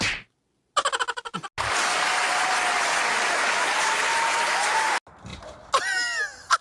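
An audience applauding loudly for about three seconds, cut off suddenly. Before it come a single sharp smack and a quick rattle of clicks; after it, a short run of falling sliding tones and scattered sharp clicks.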